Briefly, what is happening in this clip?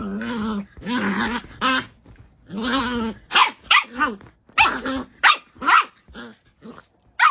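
Two Miniature Pinschers growling and barking in a dominance scuffle.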